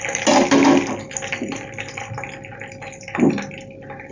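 Hot oil sizzling and crackling in a frying pan, with a brief louder clatter about half a second in and a shorter one about three and a half seconds in.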